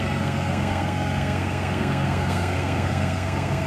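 Tracked rice combine harvester's diesel engine running steadily while the machine crawls up steel loading ramps onto a lorry.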